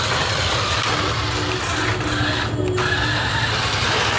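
Toy radio-controlled car's small electric motor and gears whirring faintly as it drives, with a single sharp click about a second in.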